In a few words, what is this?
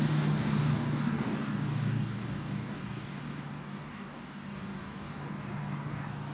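car engine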